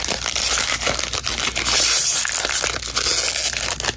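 Foil trading-card pack crinkling and tearing as it is worked open by hand, the wrapper resisting being torn. The crinkling is loudest about two seconds in.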